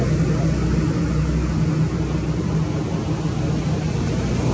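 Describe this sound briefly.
A motor running steadily: a continuous low engine hum with a wash of hiss over it.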